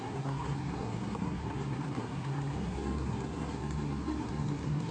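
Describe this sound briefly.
Monster truck engines running loudly, their low engine note holding and shifting as the trucks idle and drive.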